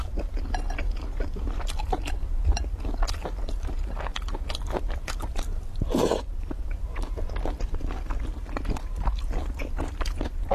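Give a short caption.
Close-miked eating: noodles slurped up out of spicy broth and chewed, with irregular wet smacks, bites and clicks of the mouth and chopsticks, over a steady low hum.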